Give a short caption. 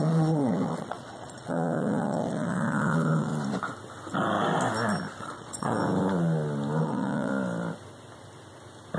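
Two small dogs, a Jack Russell–Chihuahua cross and a Shih Tzu–Chihuahua cross, play-growling as they wrestle mouth to mouth.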